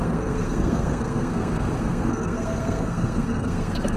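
Steady low rumble of road and engine noise inside a moving vehicle, picked up by its dashcam.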